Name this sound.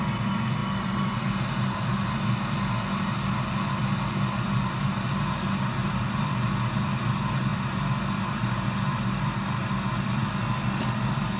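hot air station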